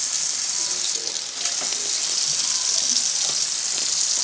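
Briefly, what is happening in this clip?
Kitchen tap running into a stainless steel sink, a steady hiss of water.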